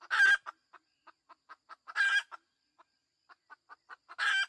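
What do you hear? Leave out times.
Junglefowl hens cackling: a quick run of short 'kek' notes.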